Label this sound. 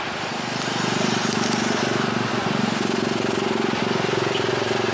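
truck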